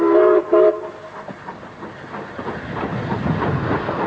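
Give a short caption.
Steam locomotive whistle giving two long blasts, each sounding several notes at once like a chord, with a short toot between them. The train's running noise fills the gaps.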